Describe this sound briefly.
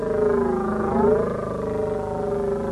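Vermeulen flute, a straight-blown slide flute, playing two long, rough-edged tones. The first swells and slowly sinks in pitch.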